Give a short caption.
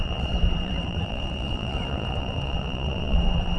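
A steady, high-pitched chirring of night insects, over low rumbling noise on the microphone.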